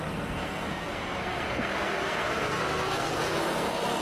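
Motor traffic passing close by on a city road: car and motorcycle engines and tyre noise, growing slowly louder.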